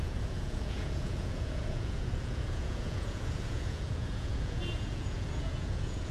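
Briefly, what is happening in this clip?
Steady city road traffic: a continuous rumble of passing vehicle engines and tyres.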